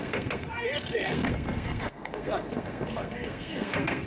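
A BMX bike rolling on a skatepark surface, with a few sharp knocks and clacks scattered through and short bursts of voices calling out.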